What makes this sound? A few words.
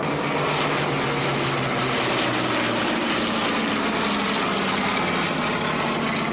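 aircraft engine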